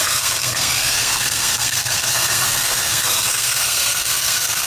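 DeWalt cordless drill spinning a wire whisk attachment through an egg mixture in a stainless steel bowl: a steady motor whir with small clicks, its pitch shifting briefly about a second in and again around three seconds in.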